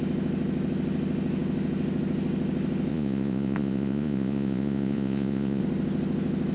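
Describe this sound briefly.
Domestic cat purring steadily, a low, even, pulsing purr with no breaks, from a cat asking to be petted.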